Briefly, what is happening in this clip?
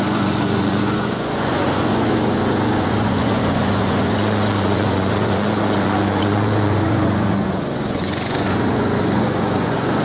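Gas walk-behind lawn mower engine running steadily under load while cutting grass.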